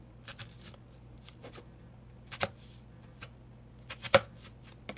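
Kitchen knife cutting into a whole raw onion around its root: several short, crisp cuts at uneven intervals, the loudest about four seconds in.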